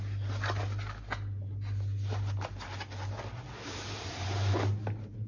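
A cardboard box being opened by hand and white foam packing sheets slid out of it: scattered light clicks and paper-like rustling, with a longer rustle about three and a half seconds in, over a low steady hum.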